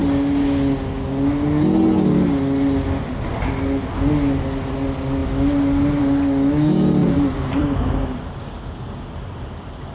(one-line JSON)
{"title": "Shap, UK - Moaning wind", "date": "2022-01-01 19:20:00", "description": "Window moaning in stormy weather. Zoom H2N", "latitude": "54.52", "longitude": "-2.67", "altitude": "260", "timezone": "Europe/London"}